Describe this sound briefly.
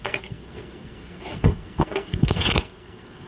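Scattered crinkling rustles and knocks in two bursts.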